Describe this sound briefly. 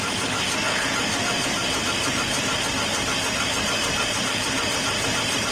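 AbleTec ABJ6040 laser engraving and cutting machine running a cutting job: a steady mechanical rush of its fans and air supply.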